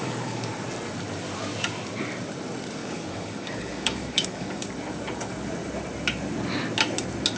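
Hot oil sizzling in an aluminium pot as chopped green chillies fry, with scattered sharp pops and crackles over a steady hiss.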